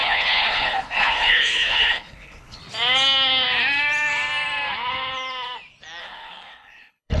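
Domestic sheep bleating, about six long wavering bleats in quick succession, the last ones fading. About three-quarters of the way through, the bleats give way to a loud, low, rough growl from a tiger cub.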